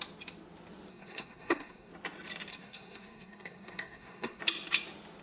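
Light, irregular metal clicks and taps from an upturned garbage disposal's housing and wiring cover plate being handled, over a faint steady hum.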